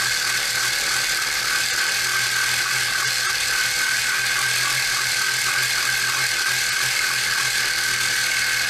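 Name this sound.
reciprocating sander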